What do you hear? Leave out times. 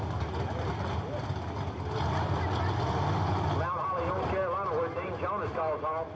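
Vintage gasser drag cars' V8 engines revving hard at the starting line.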